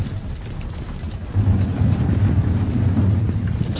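Low, steady rumbling drone from a film soundtrack, easing off in the first second or so and then swelling back.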